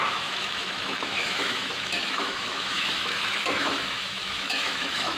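Chilli sambal and salted squid sizzling in a metal wok with a little water just added, stirred with a metal spatula that scrapes and taps against the pan a few times.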